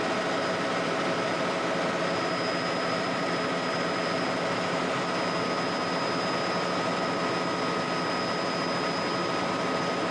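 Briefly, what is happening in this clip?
Helicopter engine and rotor noise heard from inside the cabin in steady cruise: an even, loud drone with a steady high whine over it.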